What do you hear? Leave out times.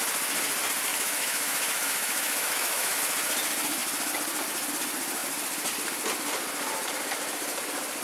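A miniature railway train running along its track, heard from an open passenger carriage.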